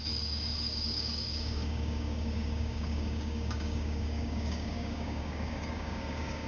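Heavy engine running steadily with a low drone, from the welding plant's power unit. A high steady hiss stops about one and a half seconds in.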